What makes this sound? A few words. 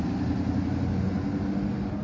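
pickup truck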